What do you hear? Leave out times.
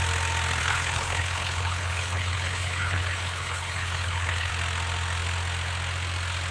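Ghazi tractor's diesel engine running steadily, a low drone heard from a distance as the tractor pulls a plough across the field.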